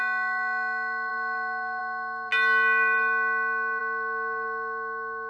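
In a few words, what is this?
church bell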